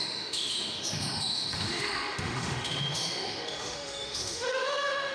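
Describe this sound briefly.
A basketball bouncing on a wooden gym floor during play, with voices calling out, echoing in a large sports hall.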